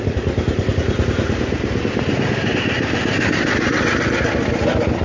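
A small engine running with a fast, even chugging beat. It grows a little louder toward the end, then cuts off abruptly.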